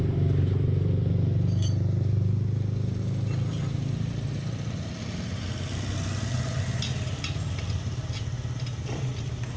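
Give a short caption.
A low, steady engine hum runs throughout, with a few sharp metallic clinks of steel tire levers against the spoked rim as a dirt-bike front tire is pried off the wheel.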